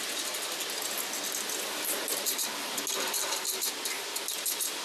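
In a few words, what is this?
hand tools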